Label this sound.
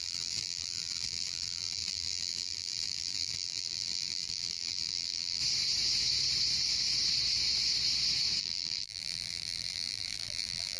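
insects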